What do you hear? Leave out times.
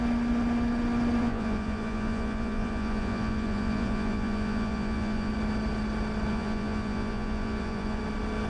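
2021 Suzuki Hayabusa's 1340 cc inline-four engine pulling through the gears.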